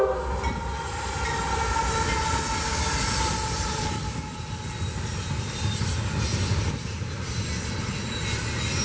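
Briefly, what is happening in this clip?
Norfolk Southern double-stack container train passing close by.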